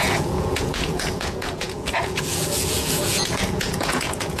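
Zırh (long mincing blade) chopping meat by hand on a steel counter: quick, irregular knocks of blade on metal. A steady low hum runs underneath.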